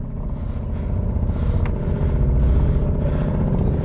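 Small gas outboard motor running steadily at low speed with a rapid, even putter, warmed up after a hard start.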